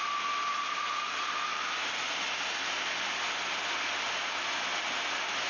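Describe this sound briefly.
Vacuum cleaner running steadily, sucking air through a cut-down plastic bottle taped to its hose and held over a compact camera's lens opening, to draw dust out of a sticking zoom barrel and off the sensor.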